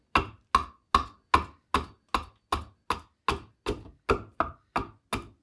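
Hand bowl adze chopping into green black walnut, a steady run of sharp strokes at about two and a half a second as it hollows out a bowl.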